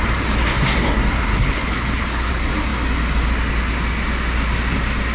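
Steady indoor background noise: a low hum with a faint, thin high-pitched whine, and a single click about half a second in.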